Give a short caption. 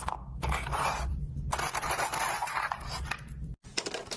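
Small plastic tubes of nail glue clattering as fingers sort through them in a plastic drawer.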